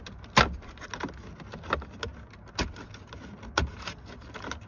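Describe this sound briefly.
Plastic wiring-harness connectors being unplugged by hand behind a truck's center-console switch panel: a run of sharp clicks and rattles.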